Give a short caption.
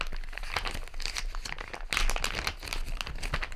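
Clear plastic zip bag and tissue paper crinkling and rustling as hands open and handle them, an irregular run of crackles.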